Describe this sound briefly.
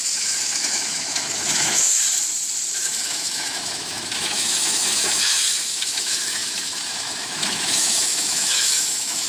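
Crushed stone chips pouring and sliding off the back of a truck onto a pile.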